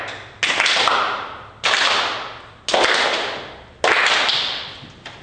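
Five sharp strikes about one a second, each ringing out and fading over nearly a second before the next.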